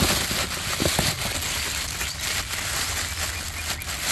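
Clear plastic bags crinkling and rustling as bagged parts and cables are handled and lifted out of a cardboard box.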